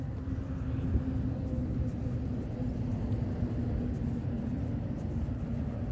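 A distant motor engine running with a steady low hum, over a constant low rumble.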